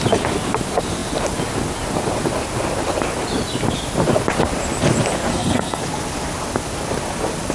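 Close handling noises as split wooden sticks and a cord are worked by hand to make camp tongs: scattered light clicks and taps of wood, with a sharper double click about four seconds in and two more near the end.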